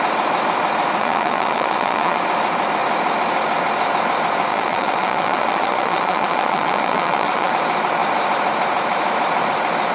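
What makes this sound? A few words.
engine sound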